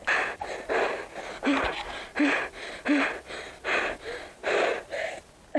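A cyclist's hard, rhythmic panting, about two breaths a second, some with a short voiced grunt, from the effort of pedalling a mountain bike over rough ploughed soil.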